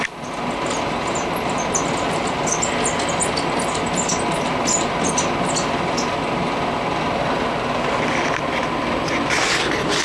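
A cat's paws scrabbling nonstop against a glass door panel and its blinds, a steady rustling clatter with scattered light clicks and a sharp click just after the start. This is the cat running in place against the door, trying to get into the house.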